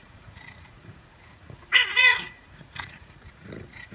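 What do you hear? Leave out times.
Newborn Savannah kittens mewing.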